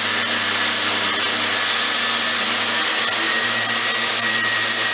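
Random orbital sander running steadily as it sands the metal-clad top of an antique trunk, a constant motor hum under an even sanding hiss.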